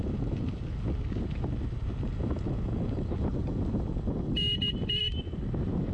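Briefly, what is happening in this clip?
Wind buffeting the microphone over a Hero XPulse motorcycle running along a dirt road.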